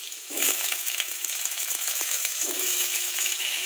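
Raw potato pieces going into hot oil in a steel kadai and frying. The oil sizzles and crackles steadily, with a sudden louder surge about half a second in as more pieces drop in, and a few light clicks after.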